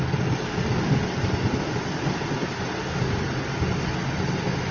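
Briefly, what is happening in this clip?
Combine harvester's engine running steadily as it unloads threshed wheat grain through its auger.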